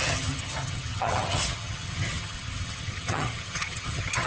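Vervet monkey eating fruit close to the microphone: about five short, irregular crackly chewing sounds over a steady low hum.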